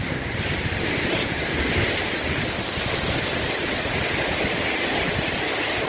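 Rough sea surf breaking and washing over the rocks of a seawall, with wind buffeting the microphone; the low rumble eases off partway through.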